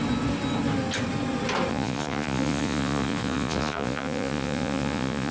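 JCB 3DX backhoe loader's diesel engine running steadily under hydraulic load, with a faint steady whine above the hum. There are several sharp knocks between a half and three and a half seconds in as the backhoe dumps its load and swings back to dig.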